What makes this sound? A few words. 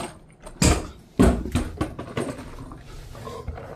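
ball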